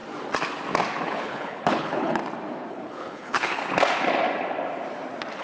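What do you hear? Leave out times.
Ice hockey pucks shot one after another with a stick at a goalie.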